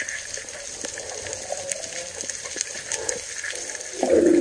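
Muffled underwater hiss with scattered faint clicks, heard through an underwater camera. About four seconds in comes a much louder rush of water and bubbling, as the diver rises toward the surface with a speared fish.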